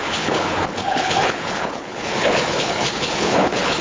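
Rapid paintball marker fire from several guns during a speedball game, a dense irregular run of sharp pops with paintballs smacking the inflatable bunkers.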